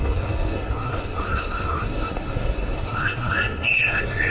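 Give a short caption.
Small birds chirping and twittering, many short quick calls at two pitches.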